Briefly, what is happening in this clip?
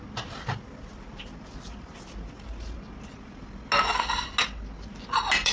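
Kitchen utensils clinking and knocking against dishes and pots in scattered sharp strikes.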